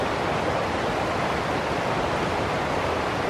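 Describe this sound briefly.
Rocky stream rushing and splashing over small rapids and cascades in a steady, unbroken flow.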